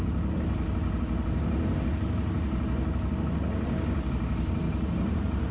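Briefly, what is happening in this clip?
ATV engine idling steadily, its pitch holding level throughout.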